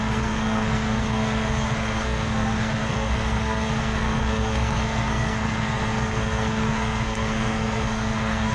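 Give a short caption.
Steady machine hum with a constant low tone over a faint rushing noise, unchanging throughout.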